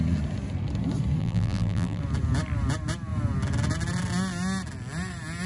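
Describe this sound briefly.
Small junior dirt bike engines, among them a Yamaha YZ65 two-stroke, running at a start line and revved repeatedly, the pitch climbing and falling several times.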